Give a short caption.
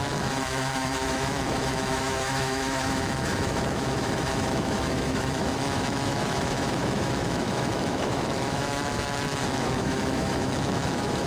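DJI S800 hexacopter's six brushless motors (Tiger MN4014-11 320KV) with 15-inch propellers, heard from the camera riding on the craft, a steady whir mixed with rushing gusty wind noise.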